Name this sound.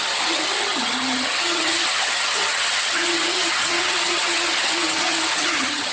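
frying food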